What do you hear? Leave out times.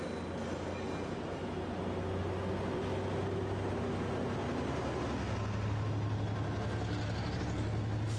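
Trinity Railway Express bilevel commuter train pulling out past the platform.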